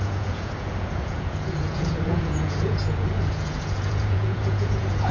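Hummingbird wings humming steadily as it hovers at a hand-held feeder, with a few short, high squeaky chirps.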